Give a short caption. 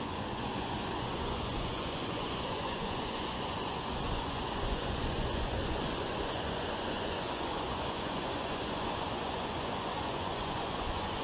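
Waterfall: the steady, continuous noise of falling water, unchanging in level throughout.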